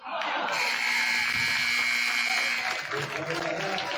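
Gym scoreboard horn sounding as the game clock hits zero, marking the end of the second quarter and the first half. A steady buzz of about two and a half seconds that cuts off, with voices and crowd noise after.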